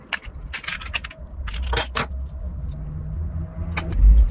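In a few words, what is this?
hammer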